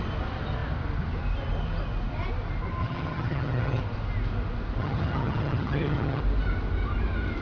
Quiet sunday in Kiel around noon. Gulls always looking for a snack to steal from people in a near cafe, pedestrians, some traffic, distant 1:45 PM chimes of the town hall clock. Sony PCM-A10 recorder with Soundman OKM II Klassik microphone and furry windjammer.